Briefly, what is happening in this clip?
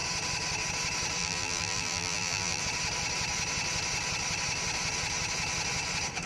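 Generac GH410 single-cylinder engine cranking on its electric starter for a compression test, with a compression gauge in the spark-plug hole so it cannot fire.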